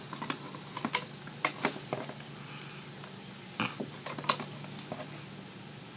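Scattered light clicks and taps of hands stretching rubber bands onto the pegs of a plastic band loom, irregular and a few to the second, over a faint steady low hum.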